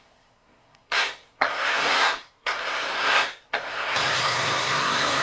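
A hand scraper is drawn along an aluminium edge in four rasping strokes. About four seconds in, a random orbital sander starts and runs steadily against the aluminium sheet.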